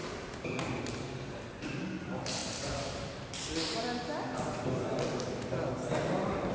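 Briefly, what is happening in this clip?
Martial-arts partners' hands and bodies colliding in Wing Tsun self-defence drills: a scattered string of sharp slaps and thuds, echoing in a large hall, with talking throughout.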